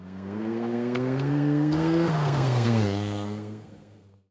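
A motor vehicle's engine passing by: its pitch climbs as it approaches, drops sharply a little over two seconds in as it goes past, and the sound fades out near the end.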